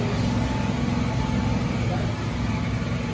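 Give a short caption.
A car engine idling steadily, a low hum that shifts slightly in pitch.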